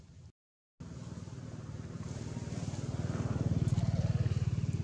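Motorcycle engine passing close by: a low, evenly pulsing rumble that builds for about three seconds and then eases off, following a brief break of total silence near the start.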